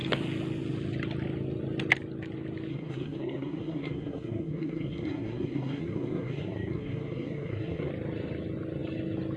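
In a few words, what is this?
boat engine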